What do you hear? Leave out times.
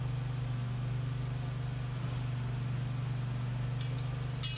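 A steady low machine hum, with a few light metallic clinks from steel hydraulic hard lines being handled.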